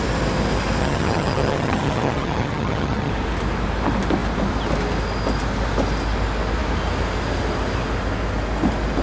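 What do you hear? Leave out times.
Steady low rumble of outdoor background noise.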